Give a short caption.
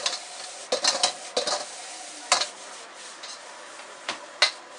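Egg fried rice sizzling in a wok over a gas burner as a steel ladle stirs it, striking and scraping against the wok in about ten sharp metallic clanks at irregular intervals.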